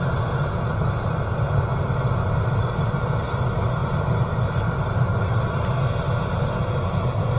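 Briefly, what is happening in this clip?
Oxygen-fed gas burner of a small metal-melting furnace firing steadily, a low rumble that sounds like a jet engine, heating a crucible of copper scrap to melting.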